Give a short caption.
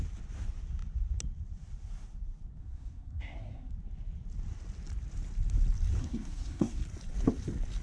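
Campfire of lighter-fluid-soaked split logs and dry grass catching and burning.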